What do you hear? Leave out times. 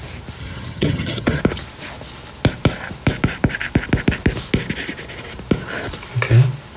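Stylus tip tapping and scratching on a tablet's glass screen during handwriting: a steady stream of irregular sharp clicks as each stroke is written.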